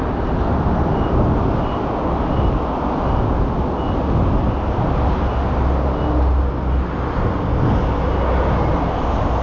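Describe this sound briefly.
Road traffic passing close by: a continuous low rumble of cars and heavier vehicles with tyre noise, swelling and easing as vehicles go past.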